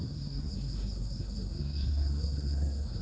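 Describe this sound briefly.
Insects chirping in a steady, high, finely pulsing trill.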